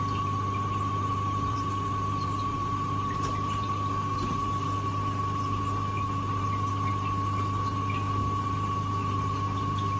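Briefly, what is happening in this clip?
Aquarium pump running: a steady low hum with a constant high whine over it, and faint trickling, dripping water.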